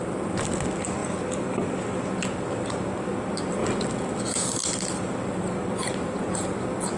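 Biting into and chewing a raw apple close to the microphone: a handful of separate crisp crunches, the loudest cluster about four and a half seconds in, over a faint steady hum.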